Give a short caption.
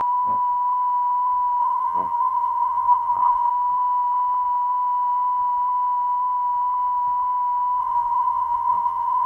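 Steady, unbroken test tone held at one pitch, laid on the soundtrack of silent film.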